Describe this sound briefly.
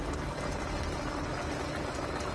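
Braised mackerel and aged kimchi simmering in a wide pan on the stove: a steady bubbling with many fine crackles.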